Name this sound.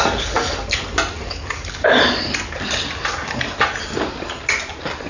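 cutlery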